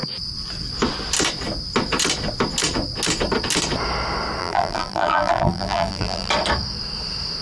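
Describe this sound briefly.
Crickets chirping in a steady high trill, over scattered clicks and knocks of car parts and tools being handled.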